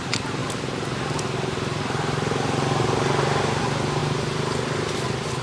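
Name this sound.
vehicle engine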